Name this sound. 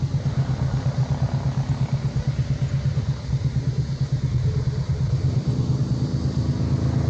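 bus engine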